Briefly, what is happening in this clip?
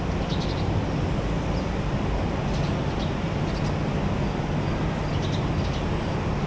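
Steady hum and rush of a hotel ventilation system.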